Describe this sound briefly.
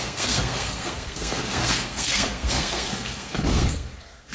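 Heavy woven plastic sacks rustling and scraping as they are carried and handled.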